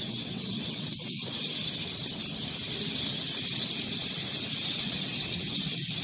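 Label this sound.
insects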